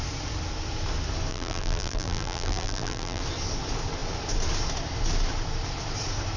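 Bus running along a city street, heard from its upper deck: a steady low engine and road rumble, with louder hissing surges about one and a half seconds in and again about four and a half seconds in.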